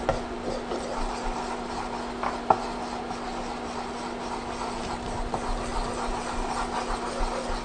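Wooden spoon stirring and scraping across the bottom of a saucepan of melted butter and flour as a roux is worked together, with a few light knocks of the spoon against the pan.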